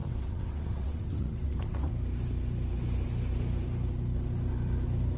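Organ holding low, sustained chords that swell slowly louder, with a faint knock about one and a half seconds in.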